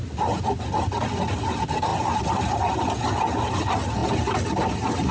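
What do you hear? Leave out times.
A wooden craft stick stirring a mix of white glue, baking soda and water in a plastic tub, scraping and rubbing against the tub's bottom and sides with many small clicks.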